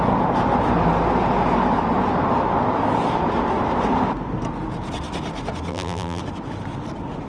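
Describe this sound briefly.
Small detailing brush scrubbing over foam-covered car bodywork, window trim and the fuel filler recess, giving a soft rubbing and scratching with a few light ticks.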